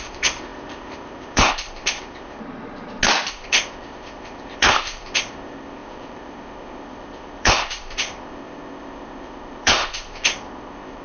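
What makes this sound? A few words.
pellet pistol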